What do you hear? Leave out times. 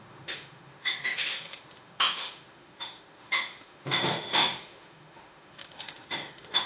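Kitchenware clinking and knocking at a frying pan on the stove.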